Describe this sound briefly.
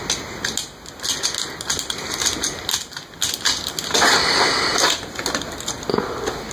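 Hard plastic parts of an Excellent Toys Ptolemy robot figure clicking and scraping as a shoulder pad is worked onto a very tight slide joint. Irregular light clicks run throughout.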